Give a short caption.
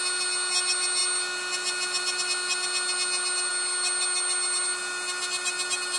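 Small handheld pencil grinder with a fine burr running at a steady high speed, grinding metal out of a groove in an air bearing pad to take down a high spot before lapping.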